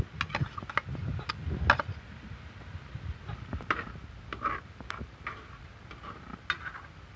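Spoon and spatula clicking and scraping against a bowl and a wok as sliced okra is tipped in and stirred with pork liver: faint, irregular light taps and knocks, a few with a short metallic ring.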